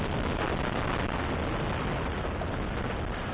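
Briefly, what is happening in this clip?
Yamaha XT660Z Ténéré's single-cylinder engine running steadily under way on a gravel track, mixed with heavy wind buffeting on the microphone.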